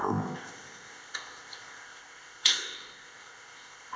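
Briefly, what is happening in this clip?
A series of sharp clicks and knocks as parts are handled and fitted inside an opened microwave oven's sheet-metal cabinet while its bimetallic thermal protectors are put back.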